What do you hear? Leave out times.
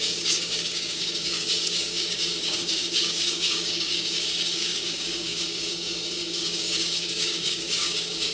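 Soft, scattered clicks of a small paring knife cutting through a tomato held in the hand, over a steady low hum.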